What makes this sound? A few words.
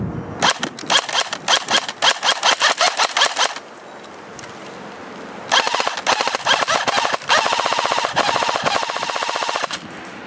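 airsoft gun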